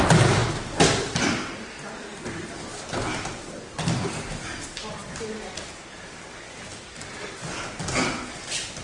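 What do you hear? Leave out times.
Bodies thrown onto padded training mats, each landing with a heavy thud and slap.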